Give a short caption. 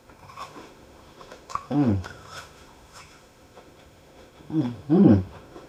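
A person chewing a fried nugget dipped in hot sauce.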